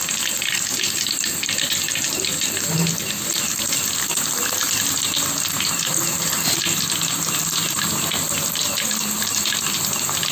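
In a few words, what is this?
deep frying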